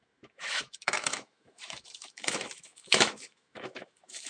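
Plastic shrink-wrap being torn and peeled off a sealed Panini Absolute football card box, in irregular crackling bursts as the box is handled.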